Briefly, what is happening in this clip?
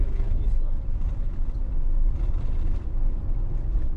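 Minibus driving, heard from inside the cabin as a deep engine and road rumble with passengers' voices.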